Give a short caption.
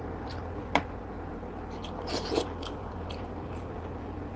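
Close-miked mouth sounds of eating steamed tilapia and rice by hand: wet clicks and smacks while chewing.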